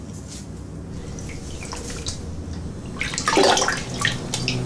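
Water running and splashing in a bathroom, with drips. It starts with scattered splashes and comes to a louder gush about three seconds in.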